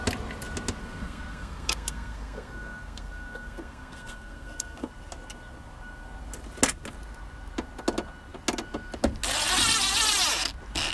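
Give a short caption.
Cordless drill running in three short bursts.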